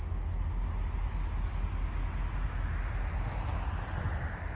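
Diesel-electric locomotives running light engine at low speed: a steady low rumble that grows a little louder in the second half as they come closer.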